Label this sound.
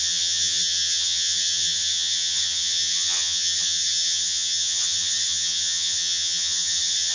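insects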